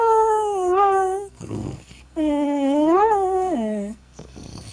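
A terrier whining for attention once the petting stops: two long, high whines, the first sliding slowly down in pitch, the second rising and falling and dropping low at its end, with a short breath between them.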